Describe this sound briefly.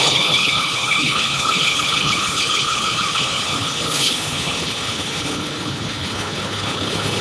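South Western Railway electric multiple-unit trains running through the station, with a steady multi-toned whine of traction motors over the rumble of wheels on rail.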